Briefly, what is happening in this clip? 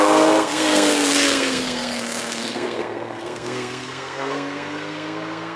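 Rally car engines at racing speed.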